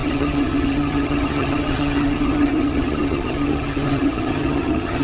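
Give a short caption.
Metal lathe running, turning a steel shaft between centres.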